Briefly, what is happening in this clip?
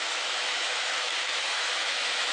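KATO N-scale E351 model train running on layout track.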